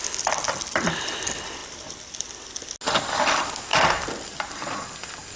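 Frying pan handled on a gas burner: light knocks and scrapes of pan and utensil as fried rice is shifted onto a thin egg sheet, over a faint sizzle. The sharpest knock comes about four seconds in.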